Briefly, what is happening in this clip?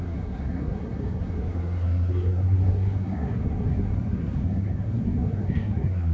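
Interior sound of a Maserati sedan being driven slowly: a low engine and road rumble that swells and eases.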